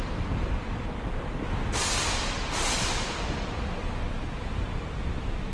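Car driving on wet streets, with a steady low road and engine rumble. Windshield wipers swish across the glass in pairs: two sweeps a little over one and a half seconds in, and another starting near the end.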